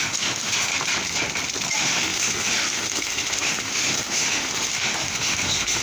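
Heavy rain and hail pelting the ground: a dense, steady hiss full of small rapid ticks.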